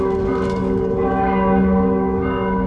berlin: nansenstraße/reuterplatz - the city, the country & me: bells of nicodemus church and saint christopher church
recorded at a central position between nicodemus church and saint christopher church, nicodemus starts and finishes the ringing session
World Listening Day (WLD) 2011
the city, the country & me: july 18, 2011
Berlin, Germany, 18 July, ~18:00